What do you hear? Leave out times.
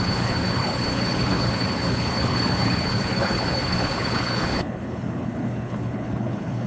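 Cab noise inside a JFK AirTrain people-mover car at a station.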